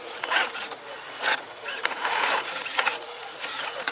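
Radio-controlled scale crawler truck's electric motor and gearbox whining in repeated short bursts of throttle as it climbs over a log.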